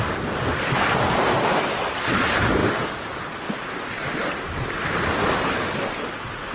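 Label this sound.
ocean waves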